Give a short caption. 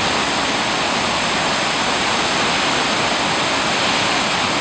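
Cumberland Falls, a large waterfall, rushing steadily.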